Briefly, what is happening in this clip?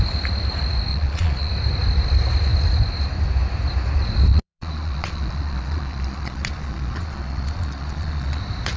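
Wood fire in an outdoor fire pit crackling, with a few sharp pops, over a steady low rumble and a steady high-pitched insect trill.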